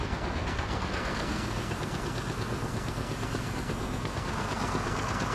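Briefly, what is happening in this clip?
Grain bin unloading auger running as oats slide down into it: a constant mechanical drone under a steady rushing hiss of moving grain.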